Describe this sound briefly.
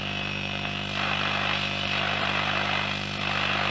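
Philips BF401A valve radio's loudspeaker giving short-wave static and hiss with a steady low mains hum underneath, as the band is tuned with no station coming in.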